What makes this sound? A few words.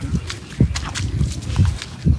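footsteps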